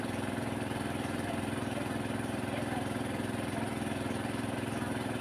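An engine running steadily at idle, an even low hum with a fast, regular pulse.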